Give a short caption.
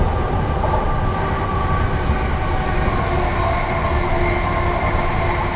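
Interior of a Class 376 Electrostar electric multiple unit running at speed: a steady low rumble of wheels on track with a whine of several steady tones from the traction equipment.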